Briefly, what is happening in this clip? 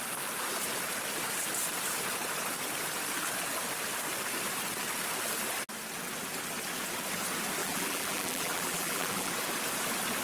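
Shallow rocky stream running over stones: a steady rushing and babbling of water.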